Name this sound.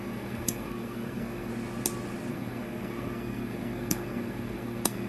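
computer mouse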